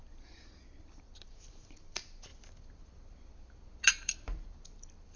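A few short, sharp clicks and taps of tableware, the loudest just before the end, with a soft squirt from a squeezed bottle of ranch dressing about half a second in.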